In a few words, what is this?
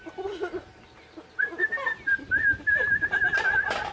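whistle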